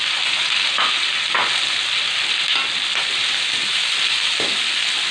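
Squid, shallots and sliced chillies sizzling in oil in a steel wok, with a metal spatula scraping and knocking against the pan several times as the stir-fry is tossed.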